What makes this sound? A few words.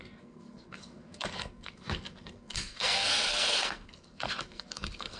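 cordless drill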